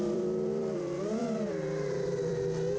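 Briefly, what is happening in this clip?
Diatone Crusader GT2017 FPV racing quadcopter's brushless motors and propellers whining in flight.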